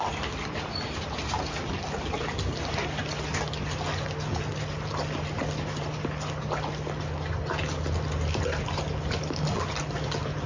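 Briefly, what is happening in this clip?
Mastiffs eating raw chicken: wet chewing, slurping and irregular crunches of raw chicken bone. A steady low hum runs underneath.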